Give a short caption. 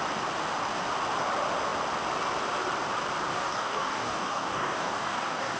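Steady rushing and splashing of water from splash-pad ground jets spraying up and falling onto the wet floor.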